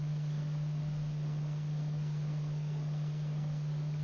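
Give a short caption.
Steady low electrical hum, a single held tone, over a faint hiss.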